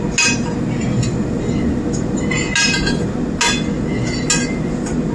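Metal spoon clinking against the side of a glass baking dish while stirring liquid gelatin, several sharp separate clinks with a brief ring, the loudest about two and a half seconds in.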